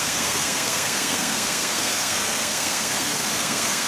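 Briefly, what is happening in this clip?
Steady rushing of flowing water, a loud even noise with no breaks.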